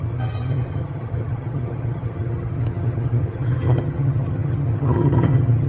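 Electric hydraulic pump motor running with a steady low hum, growing louder in steps as it drives a hydraulic ram against the excavator bucket ear. A couple of faint metal clinks.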